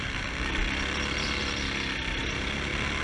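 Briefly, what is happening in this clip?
Go-kart engine at speed.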